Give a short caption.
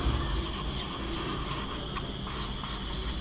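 Whiteboard marker rubbing across a whiteboard in short, irregular strokes as a word is written in cursive; faint.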